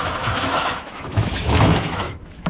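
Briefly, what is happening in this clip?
Scrap sheet-metal appliances being handled on a trailer: repeated, irregular bursts of metal scraping and clattering.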